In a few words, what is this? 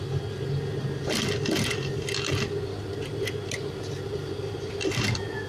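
sewing machine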